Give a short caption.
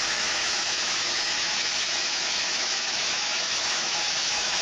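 A two-input electric corn sheller running loud and steady while maize cobs are fed in by hand. Its drum strips the kernels in a continuous rushing noise, with a faint motor hum underneath.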